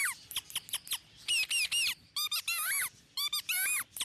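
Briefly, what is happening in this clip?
A man mimicking bird calls with his voice into a microphone: about six short, high, warbling calls, each rising and wavering in pitch, with sharp clicks between them.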